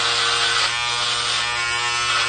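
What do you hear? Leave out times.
Electric hair clippers buzzing steadily as they cut hair, the buzz shifting a little now and then as the blades work through it.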